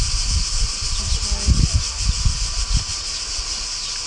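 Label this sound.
cicadas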